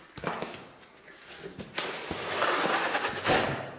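Cardboard graphics-card box being slid out of its printed outer sleeve: a short rustle about half a second in, then a long scraping rub of card on card from about halfway, with a knock near the end.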